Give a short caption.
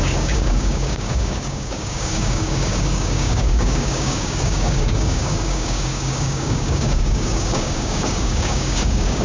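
Outboard engine running at steady high speed, heard from inside the cabin of an aluminium catamaran.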